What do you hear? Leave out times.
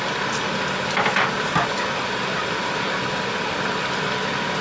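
A steady machine hum with a fixed tone, like a kitchen exhaust fan, runs over a simmering pot of tteokbokki.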